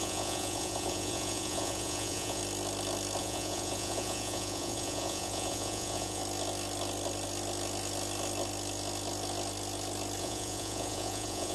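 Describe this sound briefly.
Tchibo Cafissimo Mini capsule coffee machine brewing: its vibration pump buzzes steadily with a low hum while coffee streams into the cup. It starts suddenly at the opening.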